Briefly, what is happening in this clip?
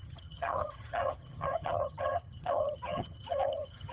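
Pack of hunting beagles baying on a rabbit's trail, the voice of hounds running a scent. Short barks come in quick runs.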